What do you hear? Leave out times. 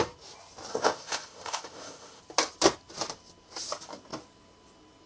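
Hard plastic card holders and box packaging handled on a tabletop.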